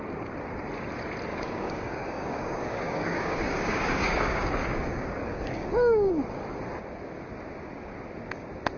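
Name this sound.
ocean waves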